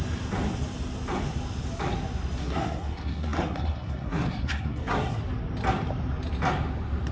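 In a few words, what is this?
tile laying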